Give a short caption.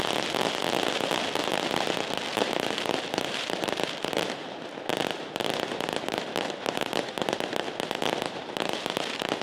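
Aerial fireworks shells firing and bursting in rapid overlapping bangs and crackles.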